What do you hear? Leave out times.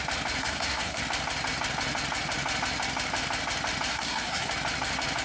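Vehicle engine running steadily at an unchanging speed, with a rapid even beat.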